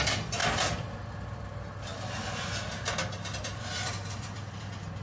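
A metal roasting pan, carrying a metal baking mould, slid out of an oven along the oven rack: a brief scraping clatter in the first second, then a steady low hum.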